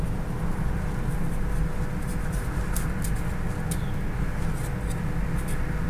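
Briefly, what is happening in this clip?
A long knife blade shaving thin petals from a raw carrot held in the hand.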